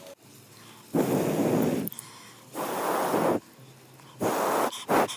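Someone blowing hard into smouldering charcoal in a clay charcoal stove to get it glowing: five breathy blows, the first two long, the last three short and quick.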